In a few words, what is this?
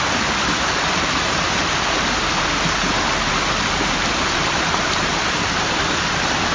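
rushing noise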